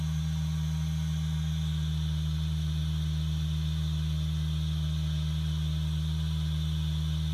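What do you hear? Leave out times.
Car engine idling steadily, a loud, even low hum just after starting up.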